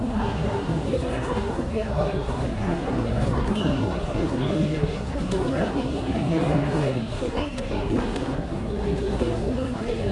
Salah e-Din St, Jerusalem - Post offive at Salah A Din st. Jerusalem
Post offive at Salah A Din st. Jerusalem.
Murmur, Arabic.
March 2019